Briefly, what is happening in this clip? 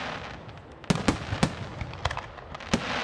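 Aerial fireworks display by Bruscella Fireworks.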